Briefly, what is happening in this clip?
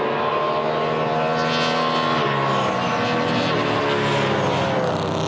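BMW M3 E92 race cars' V8 engines at full throttle, the pitch climbing through each gear and dropping at every upshift.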